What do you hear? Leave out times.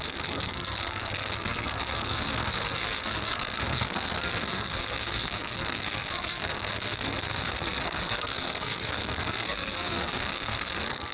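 Motorcycle riding along a loose gravel track: a steady low engine drone with a thin wavering whine above it, over constant road and wind noise and many small clicks and rattles from the rough surface.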